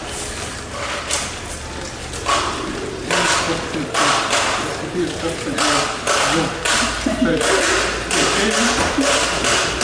Ruppichteroth, inside DIY store
recorded july 1st, 2008.
project: "hasenbrot - a private sound diary"
Germany